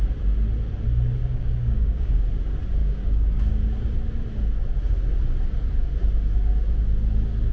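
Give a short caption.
Outdoor city street ambience.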